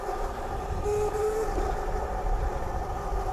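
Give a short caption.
Burromax electric minibike's motor whining steadily while riding, over a low wind rumble on the microphone.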